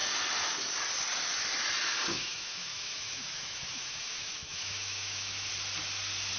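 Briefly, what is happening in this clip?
Compressed air hissing loudly and steadily from an air tool, broken by a few short dips as the flow is eased off.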